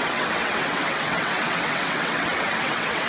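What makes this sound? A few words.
waterfall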